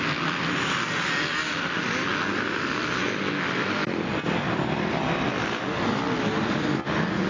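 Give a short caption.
Racing motorcycle engines running hard in a race, their pitch rising and falling as they accelerate and ease off.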